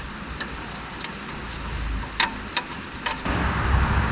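A few light metal ticks and clicks as a steel brake hard line's flare nut is turned by hand into the rubber brake hose fitting. A steady low rumble comes up about three and a half seconds in.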